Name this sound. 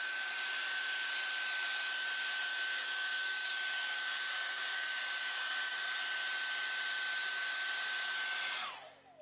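hair dryer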